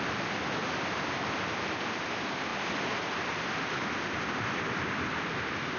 WATRWave small waves breaking at deadman's cove TK SASSMKH8020
A small inlet where waves come to a sandy beach and swirl around some rock formations.
Microphones: Sennheiser MKH 8020 in SASS
Recorder: Zaxcom Maxx
relaxing, shore, splash, ocean, nature, waves, water, beach, field-recording, sea, outside, slosh